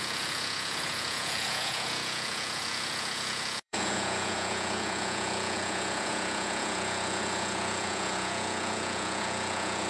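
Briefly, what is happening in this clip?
Handheld electric demolition hammer chipping at a concrete beam overhead, a loud continuous hammering.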